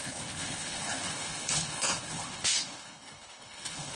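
Boondi (gram-flour batter drops) deep-frying in a kadai of hot oil with a steady sizzle, broken by three sharp cracks in quick succession about halfway through, the last one loudest.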